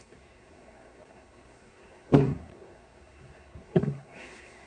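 Two short dull knocks about a second and a half apart, with a fainter tap just before the second, as small items are handled and set down on a desk.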